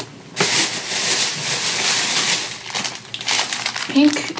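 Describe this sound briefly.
Crinkling of a plastic retail bag of Rainbow Loom rubber bands being handled and turned over close to the microphone, in irregular rustling spells.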